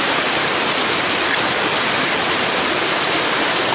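Mountain stream rushing steadily, with one faint tick a little over half a second in.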